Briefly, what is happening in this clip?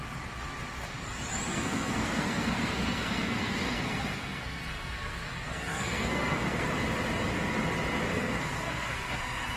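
A fire truck's diesel engine running at a fire scene.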